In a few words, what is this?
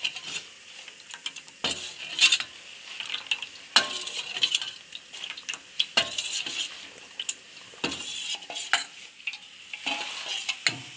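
spoon and bowl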